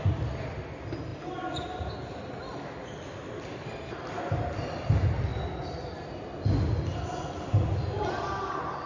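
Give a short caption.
Table tennis rallies in a large, echoing sports hall: the ball clicking off bats and table.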